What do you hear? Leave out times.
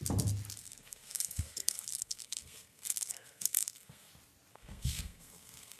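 Close-up rustling and crackling of a hand handling and petting a kitten, fur and fingers rubbing near the microphone, with three dull thumps.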